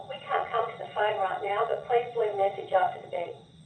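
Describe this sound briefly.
A telephone ringing in two bursts.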